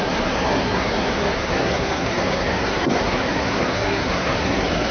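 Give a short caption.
Steady rushing of water falling at a waterfall, an even roar at a constant level.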